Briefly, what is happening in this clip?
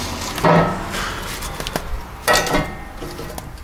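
Split pecan logs being set by hand onto a steel fire grate in a smoker firebox.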